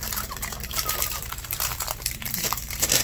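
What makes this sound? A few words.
plastic wrap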